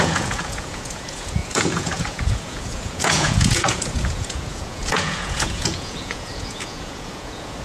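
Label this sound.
axe chopping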